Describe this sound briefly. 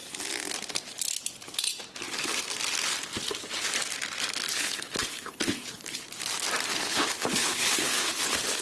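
Plastic courier mailer bags crinkling and rustling as they are pulled and torn open by hand, with sharp knocks and clatters of the boxed items being handled.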